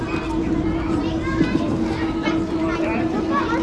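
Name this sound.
bobsled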